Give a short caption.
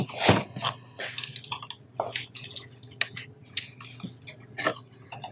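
Handling noise of a camera in its black wrapping being pulled out of a cardboard box.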